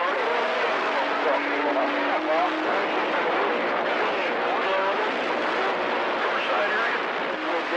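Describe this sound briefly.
CB radio receiver playing a crowded channel: several distant stations talking over one another, garbled and hard to make out, with steady carrier tones mixed in. The strong, shifting signals push the signal meter up to about S9.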